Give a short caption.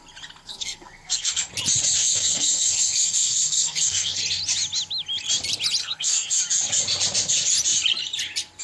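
A flock of budgerigars chattering and chirping in dense, overlapping bursts.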